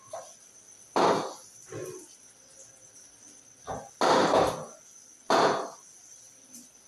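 Sharp kitchen knocks: three loud ones with short fading tails, about a second in, around four seconds and around five and a half seconds in, and a few fainter taps between them, from hands working roti dough into balls over a steel plate.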